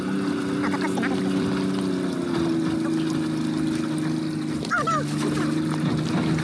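Steady drone of a motorboat engine out on the lake, shifting in pitch about two and a half seconds in. Short waterfowl calls, like ducks or geese, about a second in and again near five seconds.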